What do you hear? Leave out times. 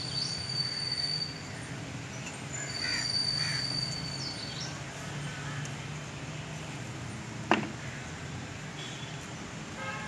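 Outdoor ambience: small birds chirping and whistling now and then over a steady low hum.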